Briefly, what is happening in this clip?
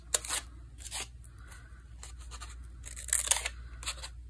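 Scissors snipping through a folded paper wing, cutting out small strips in a series of short, irregular snips.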